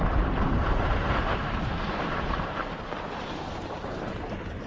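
Wind rushing over a ski camera's microphone, with skis sliding on groomed snow. The noise is loud and steady at first and gradually dies down as the skier slows toward the lift line.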